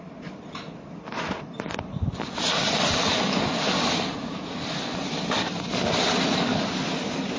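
A few light clicks, then loud rustling and dragging of a cloth cover being pulled off a moped, swelling and easing several times.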